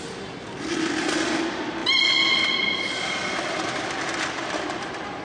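A short, steady, high whistle about two seconds in, the loudest sound, with a murmur of poolside noise around it.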